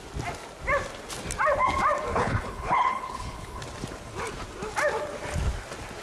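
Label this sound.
dog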